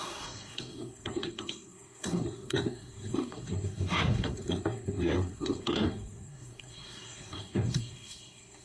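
Metal clinks, clicks and knocks as a U-joint cross is worked loose and pulled out of a drive shaft yoke by hand. The taps are scattered, with the loudest knocks about three and a half and five and a half seconds in.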